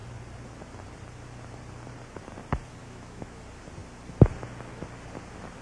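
Steady hiss and low hum of an old recording's background noise, with faint scattered ticks. Two sharp clicks come about two and a half and four and a half seconds in, the second the louder.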